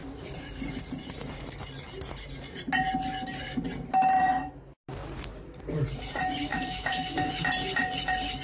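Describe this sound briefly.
Wire whisk beating yogurt in a metal bowl, its wires clinking against the side of the bowl, each clink ringing on at the same note.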